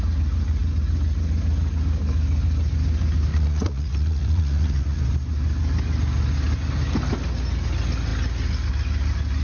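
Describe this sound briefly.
An off-road 4x4's engine running steadily at crawling speed, heard from inside the cab, with a few brief knocks as the truck works along a rough trail.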